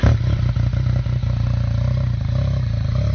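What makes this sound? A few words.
motorcycle exhaust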